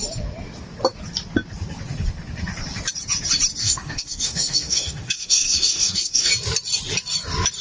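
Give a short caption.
Knife working through goat leg and head meat: scattered light knocks and clicks.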